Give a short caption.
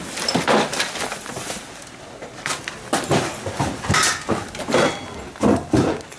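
Irregular knocks, clatters and rustling from rummaging through piled belongings and a rack of clothes on hangers.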